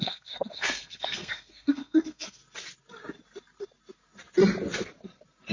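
Short, irregular breathy bursts of stifled laughter, with two louder bursts near the end.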